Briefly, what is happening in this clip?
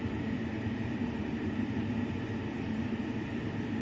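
A vehicle engine idling: a steady low rumble with faint steady tones, unbroken throughout.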